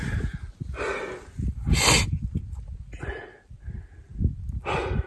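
A climber breathing hard from exertion at high altitude, with several heavy breaths about a second apart. A low rumble of wind and handling noise runs on the phone's microphone underneath.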